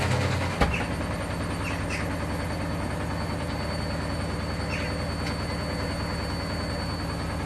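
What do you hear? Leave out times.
Hoover Dynamic Next front-loading washing machine running a wash, its drum tumbling the load with a steady low motor hum.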